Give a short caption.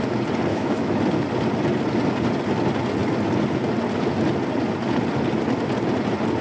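Heavy rain falling on a corrugated zinc sheet roof: a steady, dense patter that does not let up.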